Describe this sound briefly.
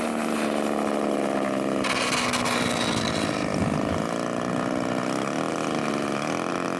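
DLE 20cc single-cylinder two-stroke gas engine of a radio-controlled Texan model plane running in flight.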